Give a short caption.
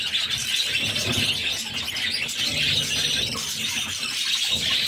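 Budgerigar chicks making continuous high-pitched begging calls, the call of hungry chicks being fed by the mother budgie.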